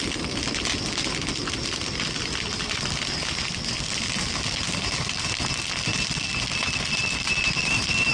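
Footsteps crackling and crunching on a leaf- and stone-strewn mountain trail, over a rushing noise of wind on the microphone. A thin, steady high-pitched tone sets in about five seconds in.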